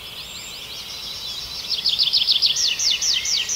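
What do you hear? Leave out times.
Birds singing.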